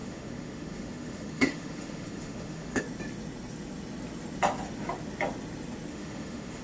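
Sharp clinks of a small cup knocking against a stainless steel saucepan while boiling water is scooped out, about six in all, with three in quick succession about two-thirds through, over a faint steady background.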